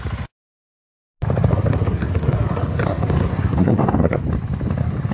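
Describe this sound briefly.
Trials motorcycle engines running at low revs through slow dirt turns.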